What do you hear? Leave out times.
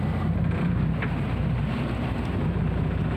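Small crew boat's engine running steadily under way, with wind buffeting the microphone.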